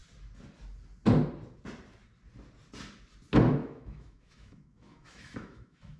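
Wooden cabinet bases being shifted and butted together: two loud hollow knocks about two seconds apart, with lighter knocks and bumps between.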